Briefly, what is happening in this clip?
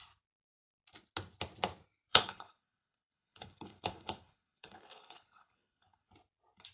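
A metal spoon stirring thick, sticky flour-water-yeast batter in a glass bowl: irregular clicks and scrapes as the spoon hits and drags along the glass, in quick clusters.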